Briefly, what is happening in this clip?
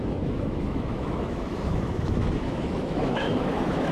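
Small waves washing and lapping against the rocks of a jetty, with wind buffeting the microphone.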